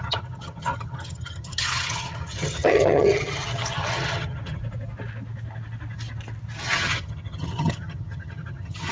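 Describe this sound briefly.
Thai Ridgeback dogs panting and snuffling with their heads down at a feed container, with scattered clicks and a few louder bursts.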